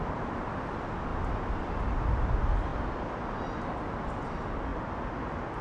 High Level Bridge, Newcastle, UK
First major bow-string girder bridge, built between 1847-1849.